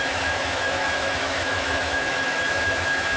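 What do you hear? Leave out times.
Handheld hair dryer blowing steadily on a wet cat's fur, an even rush of air with a steady whine running through it.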